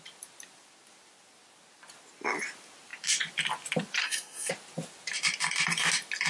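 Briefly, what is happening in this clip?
Scattered clicks, taps and scrapes of plastic parts and small screws being handled as a Roomba's brush-module housing is unscrewed with a small screwdriver and its old brush motor taken out.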